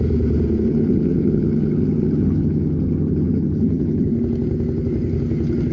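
ATV engines running steadily at low speed on a rocky track, a dense low rumble with a steady engine hum.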